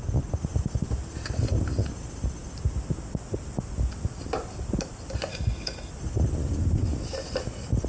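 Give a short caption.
Handling of a small die-cast miniature cash register on a stone countertop: scattered light clicks and knocks, with low rumbling handling noise on the microphone.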